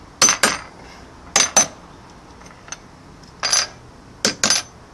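Sharp metallic clinks, mostly in quick pairs, four times: metal kitchen tongs tapping and gripping a small piece of metal.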